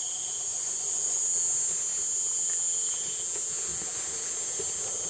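Chorus of night insects, a steady high-pitched drone that runs on without a break.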